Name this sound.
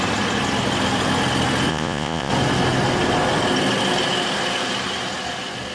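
diesel train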